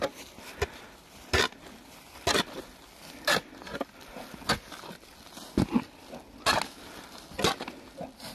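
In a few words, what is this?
shovel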